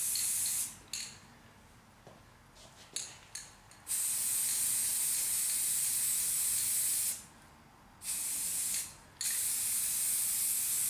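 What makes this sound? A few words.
spray can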